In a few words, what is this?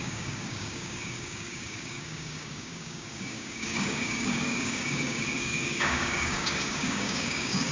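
workshop machinery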